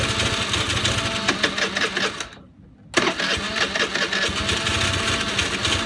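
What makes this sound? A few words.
scooter engine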